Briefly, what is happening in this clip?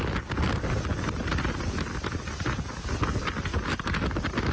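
Fast floodwater rushing steadily.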